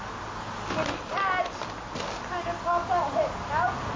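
A woman's voice in short sung or vocalised phrases, with a brief sharp knock about a second in.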